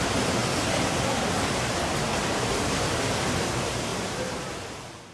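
Steady rushing noise with no distinct events, spread evenly from deep to hiss, that fades away near the end.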